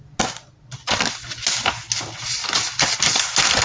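Stiff paper picture cards being handled close to the microphone: a quick run of sharp clicks, taps and rustles, starting about half a second in and growing busier toward the end.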